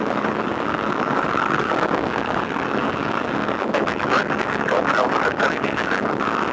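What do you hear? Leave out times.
De Havilland Tiger Moth's Gipsy Major four-cylinder engine running steadily in flight, with slipstream wind rushing past the open cockpit.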